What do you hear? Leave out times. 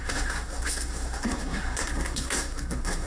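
Cardboard shipping box being handled and closed around a wheel: flaps folded and the box shifted, giving irregular sharp taps, knocks and scrapes of cardboard.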